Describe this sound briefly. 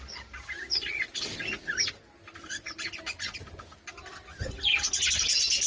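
Budgerigars chattering.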